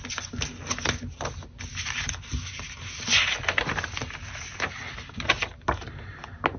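Sticker sheets and planner pages rustling and crinkling as they are handled and turned, faint, with many small clicks and a longer rustle about three seconds in.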